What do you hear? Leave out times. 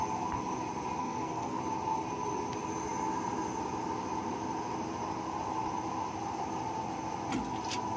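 CK6432 CNC lathe running, its chuck spinning a bar against the turret tool.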